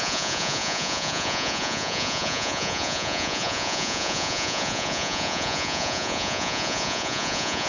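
Automatic plastic-cutlery and napkin packing machine running, a steady, dense mechanical rattle that doesn't let up.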